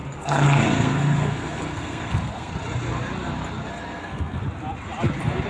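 Indistinct voices of people talking over a steady outdoor din, loudest in the first second and a half.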